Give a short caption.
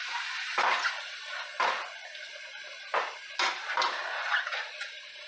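Ground turkey sizzling as it browns in a stainless steel pot, with a spatula stirring and scraping through it and knocking against the pot in a string of sharp clicks.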